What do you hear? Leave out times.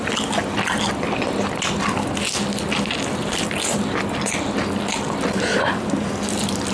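Close-miked eating: chewing mouthfuls of noodles and biting into fried dumplings, with many irregular sharp, wet mouth clicks.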